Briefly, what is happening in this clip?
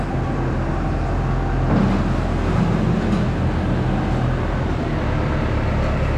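New Holland T5050 tractor's four-cylinder diesel engine running steadily as it pushes feed along the feed alley with its front-loader grab, with a few sharp knocks from the loader along the way.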